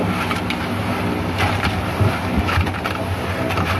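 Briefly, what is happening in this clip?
A concrete mixer runs steadily with a low motor hum while its tipped drum turns and pours wet concrete into a loader bucket. Scattered knocks and clatters come throughout as the concrete drops out.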